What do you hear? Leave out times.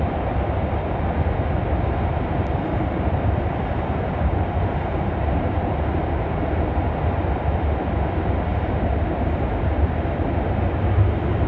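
Fertagus electric commuter train running at a steady speed, heard from inside the carriage: a continuous deep rumble and hiss of the wheels on the rails.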